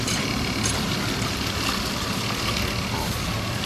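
Motorboat engine running steadily under way, a constant low rumble.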